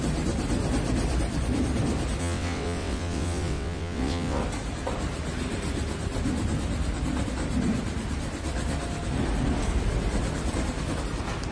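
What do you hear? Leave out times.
Coloured pencil scratching faintly across paper in repeated shading strokes.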